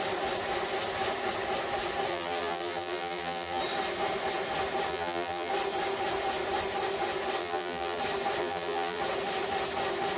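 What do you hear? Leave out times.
Eight-spindle drill machine running, its drills cutting bolt holes through a metal flange under coolant, a steady loud grinding with a constant two-note whine.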